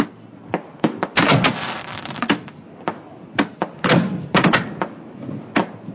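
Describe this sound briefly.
A fireworks display fired at close range from racks of mortar tubes on a barge.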